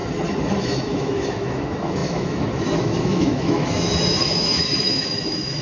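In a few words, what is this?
train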